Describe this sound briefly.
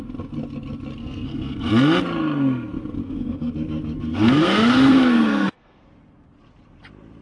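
Recently rebuilt 2.5-litre inline-six of a 1972 Triumph TR6 revved through its exhaust: two quick blips.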